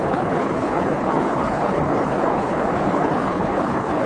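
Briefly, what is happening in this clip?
Steady cabin roar of a KC-135 Stratotanker in flight: constant engine and airflow noise.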